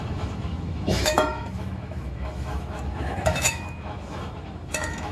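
A stainless-steel bowl and a pan clinking together as grated potato is scraped from one into the other, in three short clusters of knocks: about a second in, midway, and near the end. Each knock leaves a brief metallic ring.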